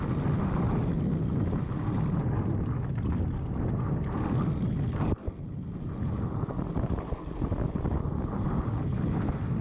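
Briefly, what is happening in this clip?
Steady rumble of wind buffeting a bike-mounted action camera's microphone, mixed with knobby mountain bike tyres rolling over packed dirt singletrack.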